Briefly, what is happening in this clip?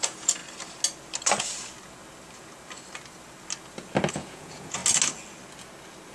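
Magnavox Micromatic record changer cycling between records: a series of sharp mechanical clicks.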